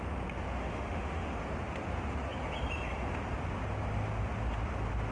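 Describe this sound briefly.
Steady rumble of traffic on the elevated road overhead, a continuous noise with a deep low hum.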